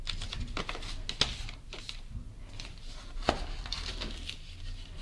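Album packaging being handled: crinkling and rustling, with a few sharp taps and clicks scattered through.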